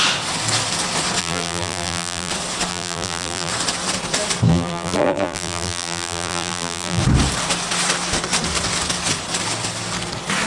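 Moldable sand being cut and broken apart by gloved hands in a plastic bin: a soft, steady crumbling and crunching of grains. A few louder thumps come about halfway through as slabs fall.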